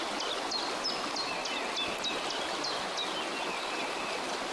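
Steady rushing of a small river's water flowing over a shallow riffle. Over it a bird calls quickly with short, high chirps, each falling in pitch, which stop about three and a half seconds in.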